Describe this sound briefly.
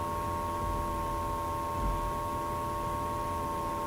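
Steady electrical hum made of several constant tones, with a clear mid-pitched whine on top, over faint room noise.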